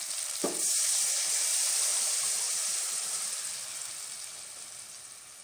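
Tamarind gravy poured into hot sesame oil and sautéed onions in a kadai: a sudden loud burst of sizzling about a second in, which dies away gradually as the liquid cools the pan.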